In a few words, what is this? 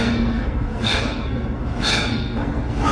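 breathing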